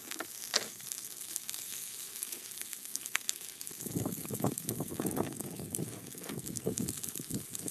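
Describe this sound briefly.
Pork belly pieces sizzling and spitting on a hot steel griddle pan.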